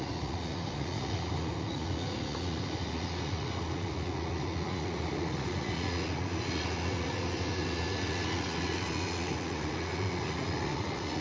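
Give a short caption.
Hidromek HMK 500LC 50-tonne crawler excavator at work spreading excavated soil, its diesel engine running steadily under load. Brief higher steady tones rise over the engine now and then.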